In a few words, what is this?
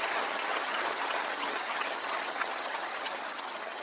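applause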